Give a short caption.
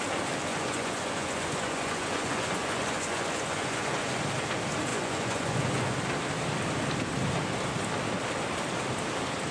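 Heavy rain falling steadily in a thunderstorm.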